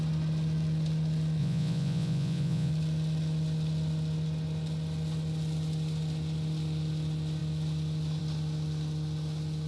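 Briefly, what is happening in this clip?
Kubota MX5100DT tractor's four-cylinder diesel running at a steady working speed while driving a PTO-powered Land Pride flail shredder, its spinning rotor adding a steady high hiss as it cuts grass.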